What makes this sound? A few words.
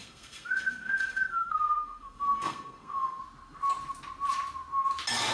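whistling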